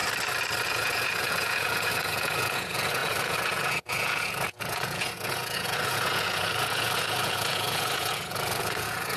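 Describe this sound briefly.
Scroll saw running steadily, its blade cutting slowly through purpleheart hardwood. The sound drops out for an instant a few times.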